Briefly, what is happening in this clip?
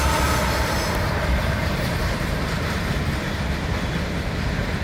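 Arkansas & Missouri Railroad passenger train rolling past unseen behind trees: a steady low rumble of cars on the rails, easing off slightly.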